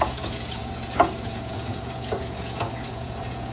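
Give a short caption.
Steady sizzle of hot oil frying food, with a few light clicks of metal tongs and utensils.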